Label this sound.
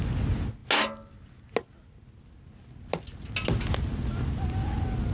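chopping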